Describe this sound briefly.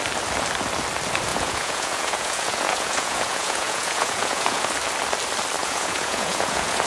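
Steady rain falling on a lake's surface: an even hiss with scattered small drop ticks, unbroken throughout.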